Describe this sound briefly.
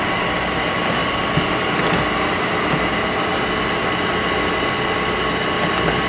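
Steady whirring hum of a small bench fan with a fixed whine, under light clicks and taps from handling an e-bike controller circuit board and soldering tool.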